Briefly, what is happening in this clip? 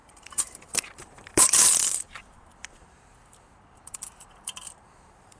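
A shot-up aluminium drink can, cut nearly in half, being picked up and handled: scattered light clicks and metallic crinkles.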